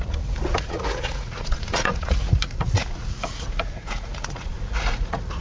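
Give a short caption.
Red electrical wire being pulled off a spool and handled, with scattered clicks and rustles over a steady low rumble.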